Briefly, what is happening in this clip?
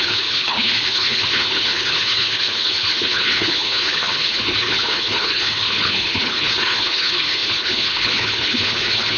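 Meat, onions and tomatoes sizzling steadily in ghee in an aluminium pressure cooker as they are stirred with a wooden spoon.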